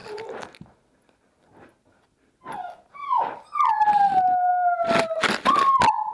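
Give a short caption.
Puppies whining and howling close to the microphone.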